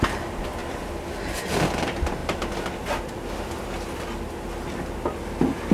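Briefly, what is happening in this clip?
Canned food being shifted on a wire shelf rack: scattered light knocks and clinks of cans and jars.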